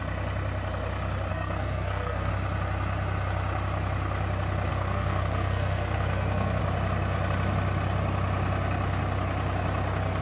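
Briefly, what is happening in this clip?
Diesel tractor engine running steadily at a low idle, with a regular low throb.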